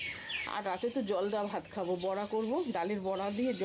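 A woman's voice talking, with short falling bird chirps near the start.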